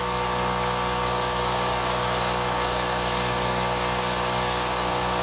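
Air gun blowing a steady stream of air across the wet paint: a motor hum under a strong high hiss, switched on abruptly and cut off just before the end.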